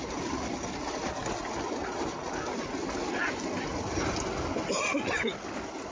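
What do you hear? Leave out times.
Motorcycle engines running behind racing bullock carts, over a steady wash of wind and road noise.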